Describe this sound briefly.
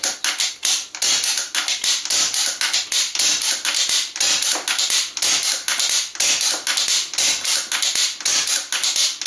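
Regulated PCP air rifle fired over and over in quick succession, a rapid run of sharp cracks and clicks from the shots and recocking.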